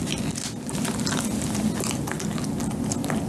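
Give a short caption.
Close-miked chewing of a mouthful of soft chocolate bread with a thick cream filling: a steady run of small mouth clicks and smacks.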